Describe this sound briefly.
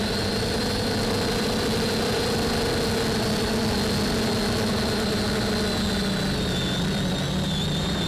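DJI F450 quadcopter's E300 brushless motors and propellers whining steadily in flight, heard from the camera on board, over a rushing noise of air.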